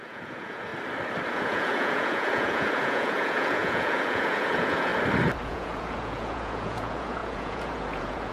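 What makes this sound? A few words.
river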